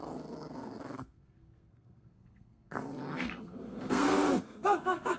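Small black chihuahua-type dog play-growling, teeth bared, while rolled on its back and rubbed during rough play; the growl comes in two spells with a pause between. About four seconds in, a man lets out a loud cry, followed by short up-and-down vocal sounds.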